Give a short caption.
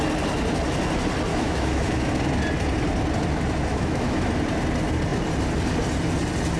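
British Rail Class 31 diesel locomotive's English Electric V12 engine running steadily as the train moves off and gathers speed.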